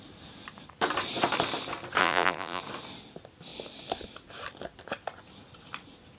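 Packaging being handled: a cardboard backing card and plastic blister rustling and crinkling, loudest for a second and a half from about half a second in, then scattered light clicks and rustles.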